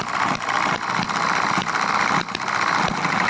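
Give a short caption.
Eachine hit-and-miss model engine running well on naphtha (Waschbenzin).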